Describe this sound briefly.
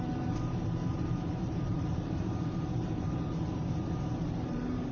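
Caterpillar 120K motor grader's diesel engine running steadily under load, heard from inside the cab.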